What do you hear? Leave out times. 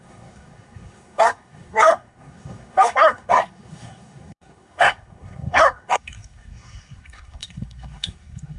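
Corgis barking.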